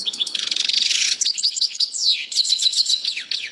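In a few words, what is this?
goldfinch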